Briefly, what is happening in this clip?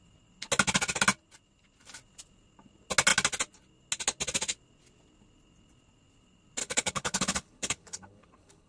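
Small ball-peen hammer rapidly tapping a wood chisel as it chops a notch into a jati belanda (pallet pine) batten.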